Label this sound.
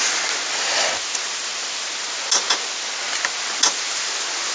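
clicks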